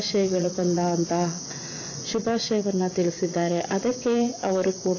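Speech: a voice narrating in Kannada, pausing briefly a little after a second in, over a steady high-pitched hiss.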